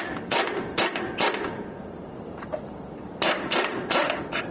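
Cordless impact wrench hammering in short trigger bursts: four in the first second and a half, then four more after a pause of about two seconds. It is easing a nut off the bolt connected to a screw compressor's slide valve, feathered gently because snapping that bolt would break the slide valve.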